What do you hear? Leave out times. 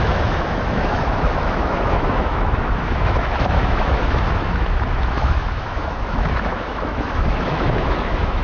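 Small waves washing and breaking at the shoreline in a steady rush, with wind buffeting the microphone.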